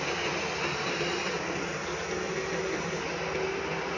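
Remote-control toy excavator's electric motors whirring steadily as it moves its arm.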